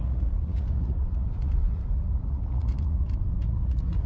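Steady low rumble of a car driving slowly, heard from inside the cabin, with faint scattered ticks.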